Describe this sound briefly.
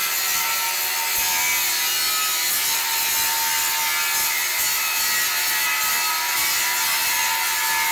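Angle grinder starting up and grinding the inside of a steel tractor wheel rim: a steady high whine over the hiss of the disc on the metal, its note shifting slightly a few times as the load changes.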